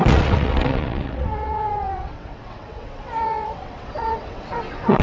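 Aerial firework shells bursting: a sharp bang about a quarter second in, trailing off in a long rolling rumble, and a second bang near the end.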